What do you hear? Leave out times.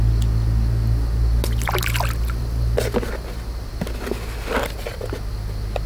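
Water splashing and sloshing close by.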